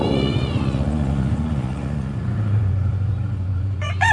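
A kitten gives one short, high meow, over a steady low rumble. Near the end a rooster starts a long crow.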